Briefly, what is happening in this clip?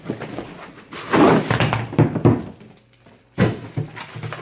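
Cardboard box opened by hand and tool packaging handled on a table: irregular rustles, tears and knocks.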